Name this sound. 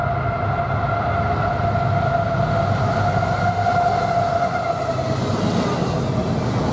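freight train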